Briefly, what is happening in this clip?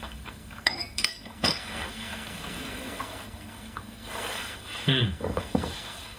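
Stemmed glass tasting glasses clinking as they are handled and set down on the table.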